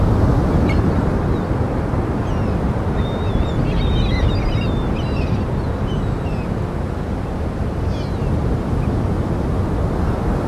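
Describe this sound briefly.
Steady rush of lake waves washing against the shore, with several bursts of short, high chirping bird calls over it.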